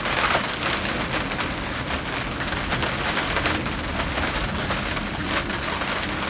workum, het zool: marina, berth h - the city, the country & me: marina, aboard a sailing yacht
thunderstorm, rain hits the tarp
the city, the country & me: june 28, 2011